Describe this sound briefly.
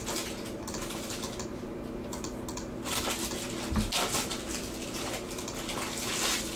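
Computer keyboard typing and clicks at a desk, scattered and light.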